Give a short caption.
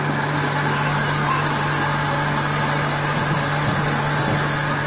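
Countertop electric blender switched on and running at a steady speed, starting abruptly, with a full jar of peanut-butter mixture churning inside.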